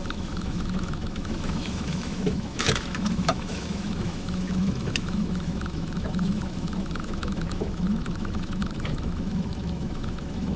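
Steady low rumble and hum of a small fishing boat sitting on the water, with a few sharp clicks, the loudest about two and a half seconds in and another near the end.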